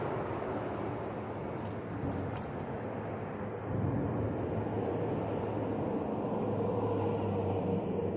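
Vehicle traffic crossing the bridge overhead: a steady rumble with a constant droning hum that carries on for several seconds and begins to fade at the very end.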